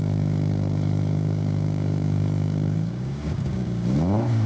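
Subaru BRZ's flat-four boxer engine, breathing through a newly fitted aftermarket exhaust, idling steadily, then revved once about three seconds in, the pitch climbing and dropping back.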